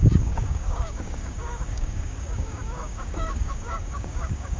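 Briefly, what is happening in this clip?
A flock of waterbirds calling in many short, overlapping calls.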